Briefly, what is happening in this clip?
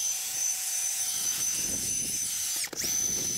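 Cordless drill spinning a stiff drill brush that scrubs car floor carpet, agitating the fibres before extraction. The motor gives a steady high whine over the scrubbing, stopping and starting in several short gaps.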